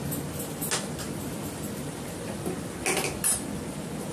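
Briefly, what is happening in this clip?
A metal ladle knocking against a kadai.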